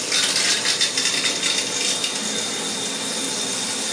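Shower water running with a steady hiss, under a thin steady high whine from the A4988-driven stepper motor pulling the GT2 timing belt that turns the shower valve; the whine starts about a quarter second in.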